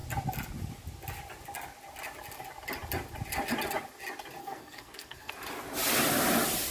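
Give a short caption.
Stones being tipped down a concrete-ring well to form its bottom gravel filter: scattered knocks and clatters.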